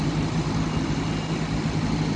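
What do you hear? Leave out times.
Diesel engine of an IMER R23DA spider lift running steadily while its hydraulic boom is raised.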